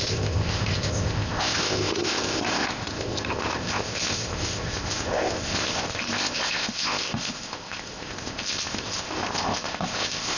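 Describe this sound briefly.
Footsteps crunching through dry brush and dead grass, with twigs and branches rustling against clothing: an irregular run of crackles and snaps.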